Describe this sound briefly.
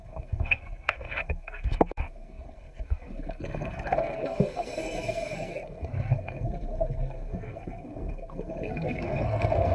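Scuba regulator breathing underwater.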